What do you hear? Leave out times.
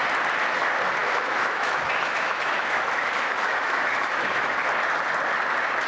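Audience applauding.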